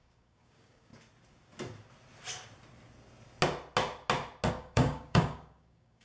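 Hammer driving finish nails into wooden door casing: two light taps, then a quick run of about six sharp strikes, roughly three a second.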